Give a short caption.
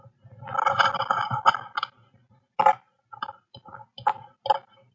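A blue tit shuffling and fluttering in its nest cup inside a small wooden nest box.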